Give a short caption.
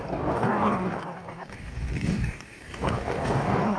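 Wind buffeting the microphone during a fast descent on a gravel forest track, surging and dropping.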